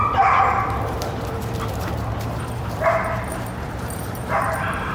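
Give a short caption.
A dog giving short high-pitched yips and whines, about five calls.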